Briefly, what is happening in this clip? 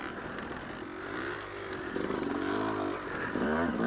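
Yamaha YZ250's single-cylinder two-stroke engine, modified for bottom-end power, running under load with its pitch rising and falling as the throttle is rolled on and off.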